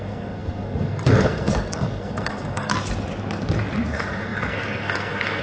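Table tennis rally: a loud thump about a second in, then a few lighter, quick clicks of the ball on bat and table that stop about three seconds in as the point ends.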